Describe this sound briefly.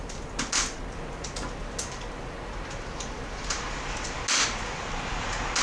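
Graphite pencil hatching on paper.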